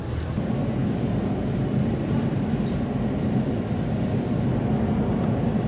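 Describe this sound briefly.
Steady low hum of a grocery store's produce-section refrigeration and air handling.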